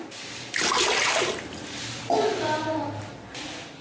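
Water poured from a glass into a metal pressure cooker: one short splashing rush about half a second in, lasting under a second.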